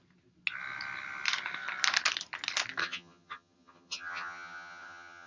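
Small battery-powered handheld vacuum sealer pump whirring with a faint whine, pressed to the valve of a clothes-filled vacuum bag, with the plastic bag crinkling. A click comes at the start and again about four seconds in, after which the whine slowly fades. The pump is drawing the bag down only slowly, if at all.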